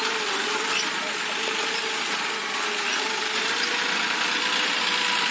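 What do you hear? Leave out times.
John Deere 5050 D tractor's three-cylinder diesel engine running steadily under load as it pulls a chisel plough through the soil, its note drifting slightly in pitch.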